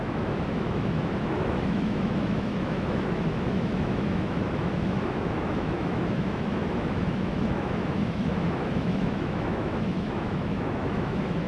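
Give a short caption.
Wind rushing over the onboard camera of a flying battery-powered RC plane, with the steady drone of its electric motor and propeller underneath.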